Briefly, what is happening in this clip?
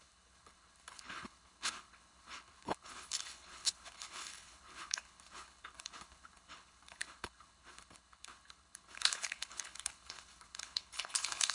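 Plastic wrappers of Glico Bisco biscuit packets crinkling and tearing as they are opened and handled. The noise comes in crackly bursts.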